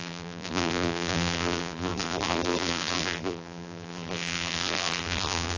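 A packet of bird seed being picked up and handled, its packaging crinkling and rustling in uneven bursts, with a few sharp crackles near the end.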